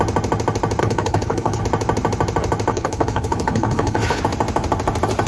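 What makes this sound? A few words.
motorcycle starter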